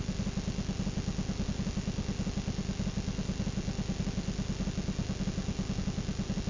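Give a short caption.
Steady low buzz with hiss and a thin high whine from a blank, unrecorded stretch of videotape playing back as static.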